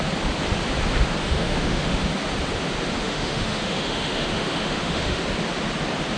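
Outdoor forest ambience: a steady rushing hiss with gusts of low wind rumble on the microphone, and a few faint high chirps a little past the middle.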